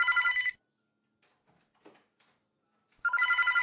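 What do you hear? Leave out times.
Telephone ringing.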